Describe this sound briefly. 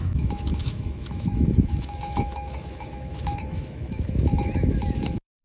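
Bells on a grazing flock of sheep and goats ringing and clinking, a steady ringing tone broken by short gaps with light clinks over it, above a low rumble.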